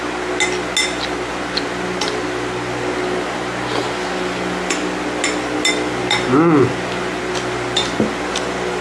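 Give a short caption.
Cutlery clinking against a plate and bowl while eating, about a dozen sharp clinks in two clusters, over the steady hum of an electric fan.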